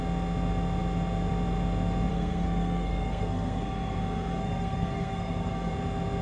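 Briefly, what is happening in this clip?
Electric locomotive standing after a PZB forced brake stop, heard inside the cab as a steady machine hum with several constant tones.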